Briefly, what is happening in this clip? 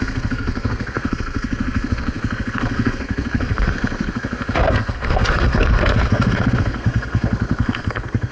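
Enduro dirt bike engine running steadily at low revs on a steep rocky descent.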